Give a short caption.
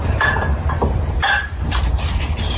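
Metal weight plates on a barbell clinking and clanking as the bar is lowered toward the ground: a handful of sharp, briefly ringing knocks.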